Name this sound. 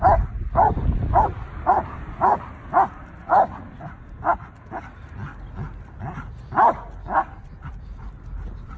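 dog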